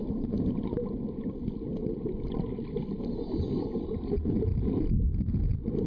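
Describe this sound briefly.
Muffled underwater sound from a camera submerged in water: a steady low rumble of water moving around the camera, with nothing sharp or pitched standing out.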